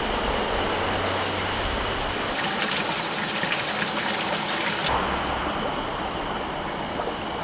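Running water: a rushing mountain stream. From about two and a half seconds in to five seconds, a brighter splashing sound of water pouring from a spout into a trough takes over, and then the sound settles back to a softer steady rush.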